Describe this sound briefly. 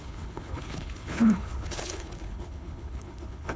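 Soft handling noises in a cardboard box with plastic packaging.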